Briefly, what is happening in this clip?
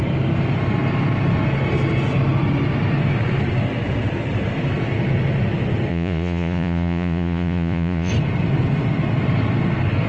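Claas Arion 650 tractor's six-cylinder diesel engine running steadily, heard from inside the cab, with a few sharp clicks.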